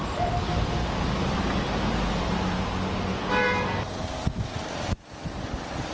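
City street traffic noise with a car horn sounding briefly about three and a half seconds in. The sound drops off abruptly near the end, then steady traffic noise resumes.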